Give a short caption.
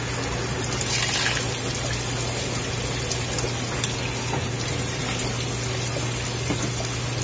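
Consul 13 kg top-load washing machine filling its drum with water: a steady rush of inflowing water with a steady low hum underneath.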